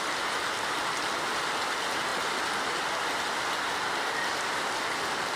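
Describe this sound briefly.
Heavy rain pouring onto a paved street, a steady even hiss.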